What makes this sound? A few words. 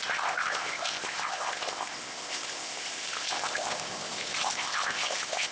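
water splashing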